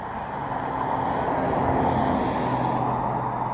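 A sedan passing by on a paved road. Tyre and engine noise swells to a peak about one and a half seconds in, then fades as the car drives away, and the engine hum drops in pitch as it goes past.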